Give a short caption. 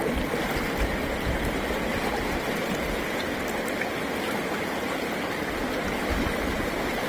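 Shallow river water flowing over stones: a steady rush, with occasional low rumbles underneath.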